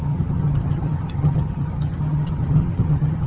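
Low, steady rumble of road and wind noise inside a moving car's cabin, with a few faint clicks.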